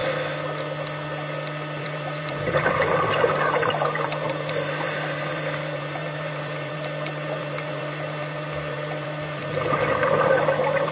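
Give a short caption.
Scuba diver breathing through a regulator underwater.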